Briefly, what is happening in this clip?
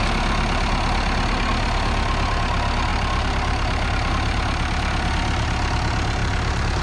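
Massey Ferguson 65's 3.3-litre four-cylinder diesel engine running steadily.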